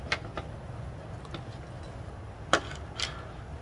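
A few light, separate clicks and knocks of a motorcycle tank bag's plastic strap fittings being handled and fitted, over a steady low hum.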